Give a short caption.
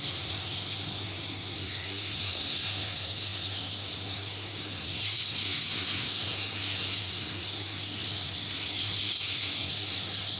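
Gram-flour-battered okra pieces deep-frying in hot oil in a kadhai: a dense steady sizzle that swells several times.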